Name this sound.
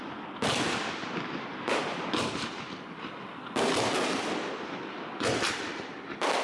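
fireworks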